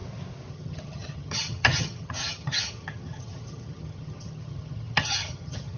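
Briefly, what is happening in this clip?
Chopped spring onions scraped by hand off a wooden chopping board and dropped into a bowl: about six short scraping and rubbing strokes, spread out with pauses between them.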